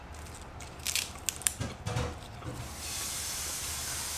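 Crisp crunching as raw green vegetables are bitten and chewed, with a few sharp crunches about a second in. A steady hiss follows for the last couple of seconds.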